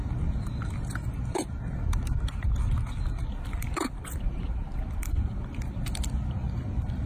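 Baby macaque biting and chewing a small piece of fruit, with sharp mouth clicks, the loudest about one and a half and four seconds in, over a steady low rumble.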